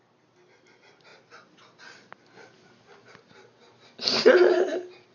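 A man laughing hard in one loud burst about three and a half seconds in, after a few faint scattered sounds. Two short sharp clicks follow near the end.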